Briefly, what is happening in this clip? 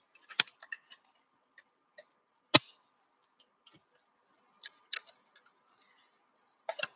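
Scattered sharp clicks and knocks from handling a sellotape dispenser and a plastic sheet on a wooden tabletop.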